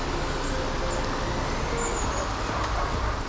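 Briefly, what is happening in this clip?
Outdoor riverside ambience: a steady low rumble with a faint engine-like hum, under a few brief high bird chirps.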